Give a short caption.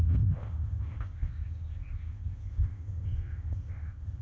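Wind rumbling on the microphone.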